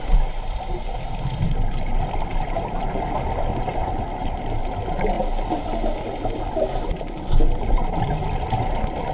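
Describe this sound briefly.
Underwater ambience heard through an action camera's waterproof housing: a steady, muffled water rush.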